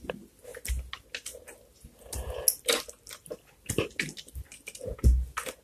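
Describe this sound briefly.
Slime being squeezed and kneaded by hand and pressed onto a table: irregular bursts of soft sticky crackles and clicks with short pauses between them.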